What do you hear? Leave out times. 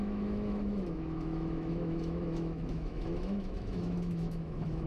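Mini Cooper S race car's engine heard from inside the stripped, roll-caged cabin, pulling hard under load.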